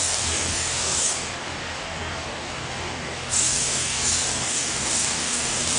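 Compressed-air paint spray gun laying down a coat of clear: a steady hiss of air and atomised paint. The high part of the hiss drops away for about two seconds in the middle, over a steady low hum.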